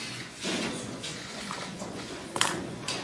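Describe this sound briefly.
Lecture-hall background during a pause: faint, indistinct voices and movement of people in the room.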